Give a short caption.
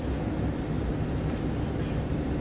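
MAN Lion's City Ü city bus's diesel engine and drivetrain running as the bus drives, heard in the passenger cabin as a steady low rumble.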